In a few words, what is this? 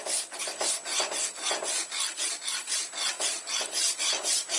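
metal file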